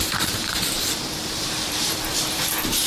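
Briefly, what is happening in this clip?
Sheltie puppy making a few brief, soft whimpers as it tugs on a toy in play.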